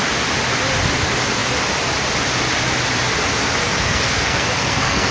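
A steady, even rushing noise with no distinct events in it.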